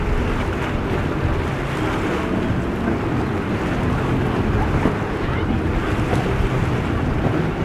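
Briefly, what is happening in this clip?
Breaking surf and churning white water with a boat's engine running underneath, and wind buffeting the microphone.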